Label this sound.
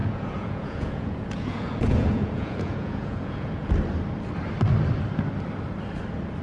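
footsteps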